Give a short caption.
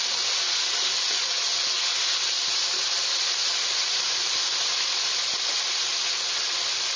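Flaked canned tuna and garlic frying in oil in a wok, giving a steady hissing sizzle.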